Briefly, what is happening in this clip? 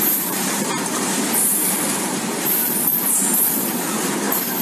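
Ro-Ro freight train of flat wagons carrying loaded lorries rolling past close by: a steady rush of wheels on rail.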